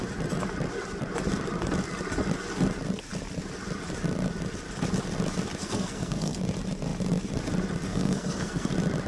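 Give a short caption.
Lectric Xpeak fat-tyre electric bike being ridden along a dirt trail: a steady rumble of the 26x4 tyres on the ground, with wind on the microphone and sharp knocks and rattles from the bike over bumps.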